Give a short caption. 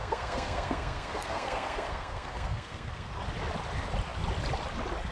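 Small waves lapping on a gravel shore.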